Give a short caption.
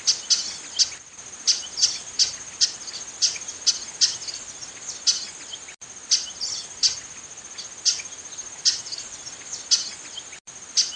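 Female chestnut-capped blackbird (Chrysomus ruficapillus) calling.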